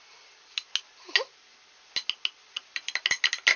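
Metal teaspoon clinking and scraping against glass as lemon zest is spooned from a glass bowl into a jar. A few taps come about half a second in, then a quick run of clinks over the last two seconds.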